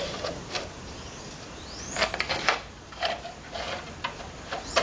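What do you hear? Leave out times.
A short slit section of white PVC pipe knocking and scraping against clay roof tiles as it is pushed onto the tile edge, in scattered irregular clicks and knocks.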